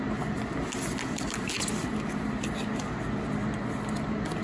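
Scattered light clicks and small rattles of hands handling small metal parts and tools, mostly a second or two in, over a steady low hum.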